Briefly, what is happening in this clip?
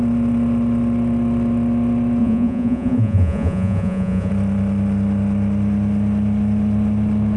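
A 2023 Yamaha MT-09's 890 cc inline-three, heard through a Revoc SP carbon full exhaust system, cruising at steady revs.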